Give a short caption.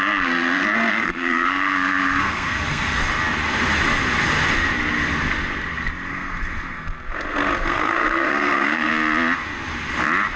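Kawasaki KX 250 motocross bike's engine heard from an onboard camera, its revs climbing and dropping over and over as the rider throttles through the track. Wind rumbles on the microphone, with a few sharp knocks.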